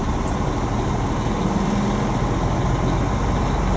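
Semi-truck diesel engine idling, a steady low rumble heard from inside the cab.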